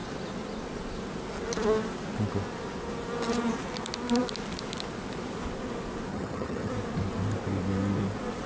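Honey bees buzzing steadily around the hive. A quick cluster of light clicks about three and a half to four and a half seconds in.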